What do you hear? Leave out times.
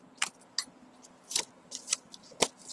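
Yarn strands being pulled out of and snapped into the notches of a cardboard braiding wheel: irregular light clicks and short scratchy rustles of fingers and yarn on cardboard, over a faint steady hum.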